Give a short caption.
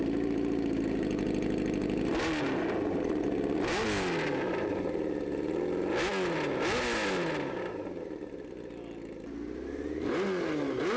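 1993 Honda CBR900RR Fireblade's inline-four engine.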